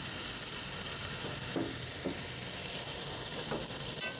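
Beef pieces sizzling steadily in oil and masala in a metal pot, at the bhuna stage where the meat fries in the fat it has released once the water has dried off. A metal spatula stirs through it, knocking or scraping against the pot four times.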